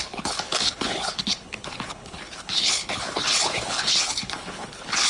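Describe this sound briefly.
A fork stirring flour, salt and sugar together in a large mixing bowl: soft, repeated scraping and swishing strokes through the dry flour, with a few light clicks of the fork against the bowl.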